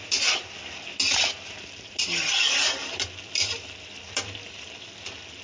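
A flat spatula scraping and knocking against a metal kadai while stirring a thick cabbage and potato curry, about five or six strokes, over a faint steady sizzle from the pan.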